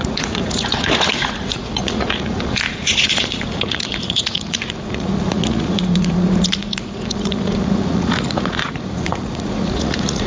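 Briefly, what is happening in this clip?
Close-miked chewing and biting of fries smothered in melted cheese and sauce, and of a cheeseburger: a dense, irregular run of sharp wet mouth clicks and smacks.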